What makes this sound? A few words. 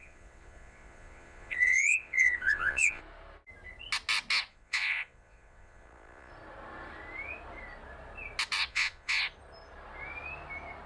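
shama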